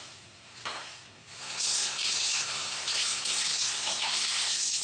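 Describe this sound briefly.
Diced tomatoes hitting hot oil in a nonstick frying pan.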